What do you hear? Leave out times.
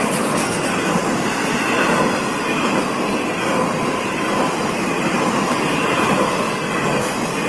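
Florida East Coast Railway intermodal freight train rolling steadily past, its flatcars loaded with trailers and containers, with a constant rumble of wheels on rail and a thin, wavering squeal from the wheels.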